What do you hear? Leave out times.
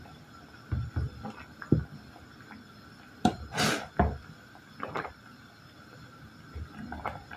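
Wooden spoon stirring chunks of fruit in a stainless-steel pot of boiling water.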